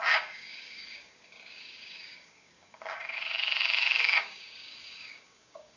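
European water frog croaking with both cheek vocal sacs blown up: a loud call at the start, then a long rattling croak about three seconds in that swells over a second and a half. Quieter croaking runs come before and after it.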